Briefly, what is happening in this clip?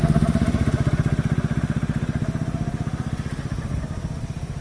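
Vehicle engines passing close by.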